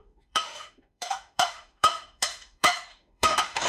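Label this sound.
knife chopping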